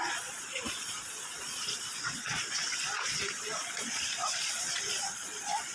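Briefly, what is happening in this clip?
Indistinct voices of a crowd of people talking outdoors over a steady hiss.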